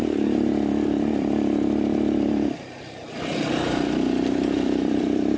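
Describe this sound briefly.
Honda XL250's single-cylinder four-stroke engine running under way, with the throttle rolled off briefly several times.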